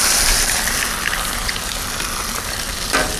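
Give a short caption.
Sliced sausage and eggs sizzling on the steel top of a Blackstone four-burner propane griddle, with a few sharp clicks.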